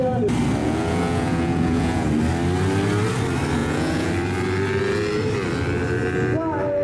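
Two motorcycles launching off a drag-strip start line and accelerating hard through the gears, the engine note climbing and dropping back at each upshift, several times over a few seconds.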